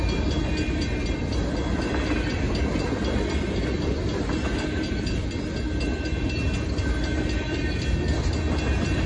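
Freight train cars rolling steadily past a railroad grade crossing: a continuous rumble of steel wheels on rail with clickety-clack over the joints, and the crossing's warning bells ringing.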